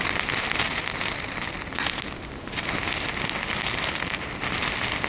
Sound effects > Objects / House appliances
Lighting insence burner charcoal
Lighting up the charcoal for an incense burner ceremony.
burner, burning, ceremony, charcoal, crackling, fire, insence, lighting